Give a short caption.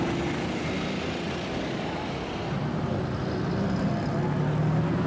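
Big motorcycle engines running, a loud steady rumble.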